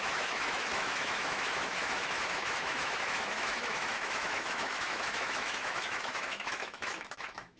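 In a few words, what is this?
audience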